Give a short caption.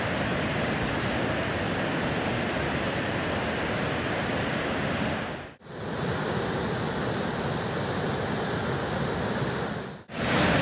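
Floodwater rushing over a waterfall and weir, a steady noise of churning white water.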